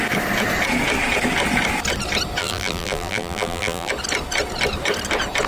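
Rapid, even ticking, about four ticks a second, like a clock-style beat.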